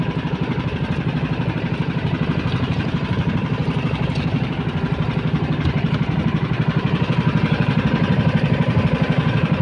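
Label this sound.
boat engine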